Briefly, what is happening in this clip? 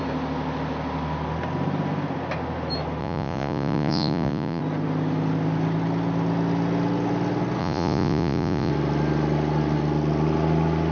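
Off-road buggy engine running under load as it pulls a disabled pickup up a rock ledge on a tow line.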